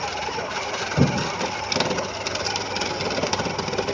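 Battery-powered ride-on toy ATVs' electric motors and plastic gearboxes whirring under load as the two pull against the chain between them, with a rapid clatter and a low thump about a second in.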